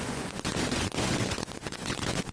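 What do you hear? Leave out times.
Steady hiss and buzz from the audio channel of an analog FPV video link.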